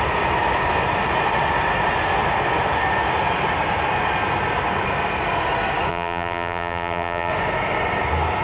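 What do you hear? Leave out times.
A Los Angeles Metro rail train running at speed, heard from inside the car: a steady loud rolling rumble with high whining tones that drift slowly in pitch.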